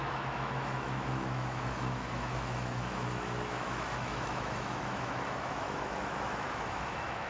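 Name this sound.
road traffic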